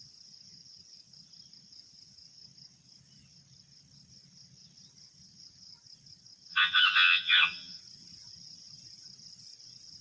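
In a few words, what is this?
rooster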